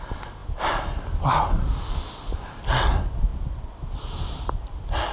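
A hiker breathing hard, heavy breaths out and hissing breaths in every second or two, over a low wind rumble on the microphone.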